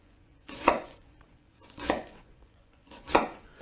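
Chef's knife slicing down through a halved onion and knocking on a wooden chopping board: three distinct knocks roughly a second apart, with a few fainter ones between.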